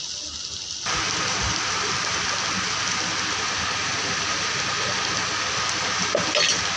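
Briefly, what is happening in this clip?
Onion-tomato spice masala sizzling in a frying pan while a flat metal spatula stirs and scrapes it against the pan, with frequent scraping clicks.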